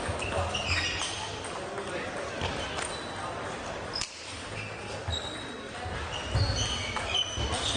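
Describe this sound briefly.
Table tennis hall ambience: indistinct voices echoing in a large hall, with celluloid-type table tennis balls clicking and bouncing at nearby tables and many short high squeaks scattered throughout.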